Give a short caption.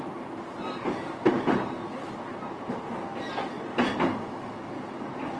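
Running sound inside an E233 series electric train's motor car, MoHa E233-3404: wheels click over rail joints.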